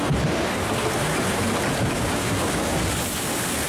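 Steady rush of water in a log flume ride's channel.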